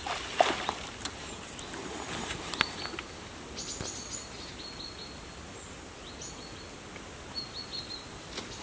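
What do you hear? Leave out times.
Outdoor ambience with birds giving scattered short, high chirps, a few of them rising, over a faint steady hiss.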